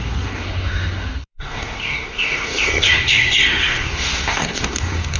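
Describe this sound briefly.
A bird chirping.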